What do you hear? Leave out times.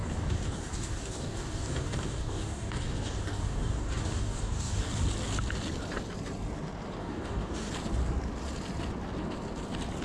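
Wind buffeting the microphone over the rolling and rattling of an e-bike riding along a rough grass-and-dirt towpath, with scattered small clicks.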